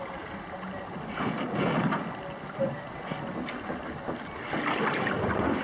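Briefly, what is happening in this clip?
Water swishing faintly along the hull of a sailing yacht moving slowly in light wind.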